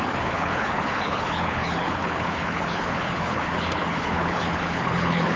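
Outdoor ambience: a steady low mechanical hum under an even hiss, with a few faint bird chirps.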